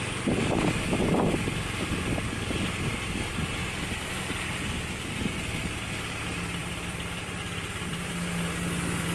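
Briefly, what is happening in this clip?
Small motorbike engine running steadily at low road speed, a low even hum.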